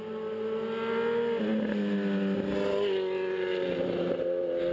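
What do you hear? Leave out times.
Honda CB1000R's inline-four motorcycle engine accelerating hard. Its pitch climbs in each gear and drops at each of several upshifts.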